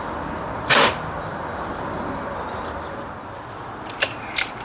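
A single sharp shot from a .22 Webley Stingray air rifle about a second in, then two light clicks near the end.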